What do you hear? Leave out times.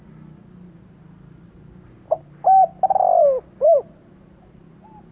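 Caged male spotted dove cooing.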